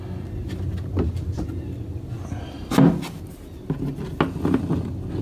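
Hands working the steel dust collection hood of a Grizzly G0458Z drum sander. There is light rattling, then one loud knock about two and a half seconds in. After that comes a run of small clicks and taps as a hand turns the hood's fastening knob.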